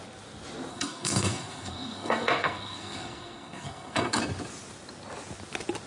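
Dishes and kitchen utensils clinking and clattering as they are handled and set down, in about five separate knocks, the loudest a little after two seconds in.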